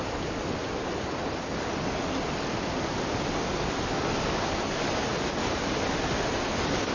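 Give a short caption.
Steady storm ambience: wind with rain and surf noise, even and unbroken.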